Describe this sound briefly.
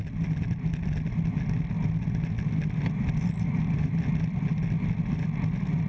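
Wind rushing over a front-mounted GoPro Hero 3+ on a road bike at speed, a loud steady rush heaviest in the low end, with road vibration coming through the mount.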